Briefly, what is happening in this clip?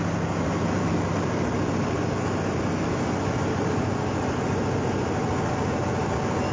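A tractor-trailer under way.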